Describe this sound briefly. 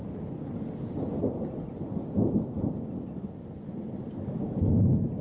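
Thunder rumbling in swells over rain.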